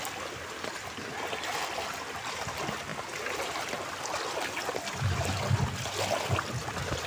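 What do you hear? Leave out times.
Muddy floodwater flowing and splashing as a steady rush.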